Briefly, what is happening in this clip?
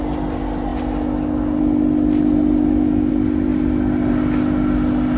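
Orion ecodan HCM10 kerosene jet heater running.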